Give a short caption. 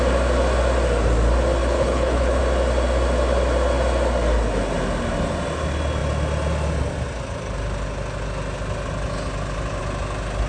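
Mobile boat hoist's engine running fast.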